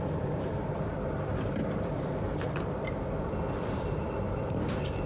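Steady rushing airflow of a hot air rework station blowing on the circuit board while components are desoldered, with several small sharp clicks over it.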